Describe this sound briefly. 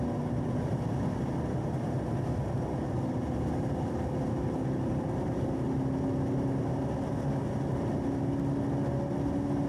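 Chevrolet Camaro SS 1LE's 6.2-litre V8 heard from inside the cabin, pulling steadily at part throttle in fourth gear with road and wind noise.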